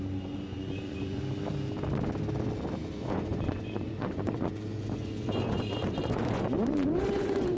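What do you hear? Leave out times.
Motorcycle engines running steadily at low speed in a group ride, with wind buffeting on the microphone.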